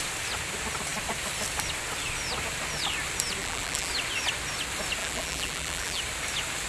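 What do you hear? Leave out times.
Chickens clucking.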